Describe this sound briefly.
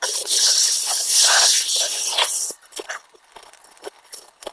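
Plastic wrap crinkling in irregular bursts and copy paper rustling as the paper is laid over the inked wrap and pressed down.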